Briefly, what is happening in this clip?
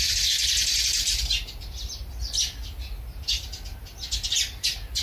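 Small wild songbirds chirping again and again in short calls.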